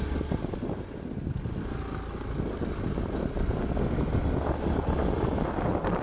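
Motorcycle riding along a rough road, its engine running under heavy wind buffeting on the microphone.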